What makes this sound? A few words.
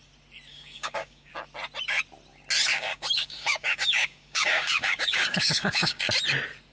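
apostlebird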